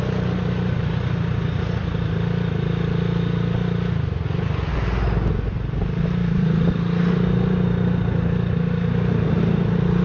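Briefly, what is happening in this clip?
Motorcycle engine running under way, heard from the rider's seat.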